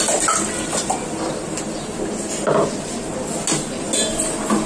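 Steel utensils knocking against a stainless steel cooking pot as ground masala paste is scraped from a mixer jar into chicken curry and the curry is stirred with a steel ladle: a handful of scattered metallic clinks, the loudest about two and a half seconds in.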